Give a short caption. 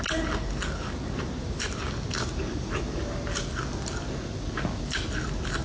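Close-up chewing and crunching of a mouthful of black sesame seeds with passionfruit: a steady, irregular stream of sharp crisp crackles.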